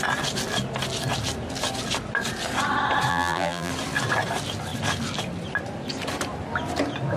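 Stone pestle grinding chili and spice paste in a stone mortar (Indonesian cobek and ulekan): stone scraping and rubbing on stone, with two sharp knocks. A brief pitched call about three seconds in.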